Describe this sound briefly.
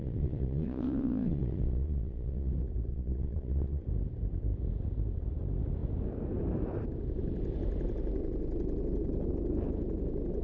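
Paramotor engine running in flight, with wind rushing over the microphone.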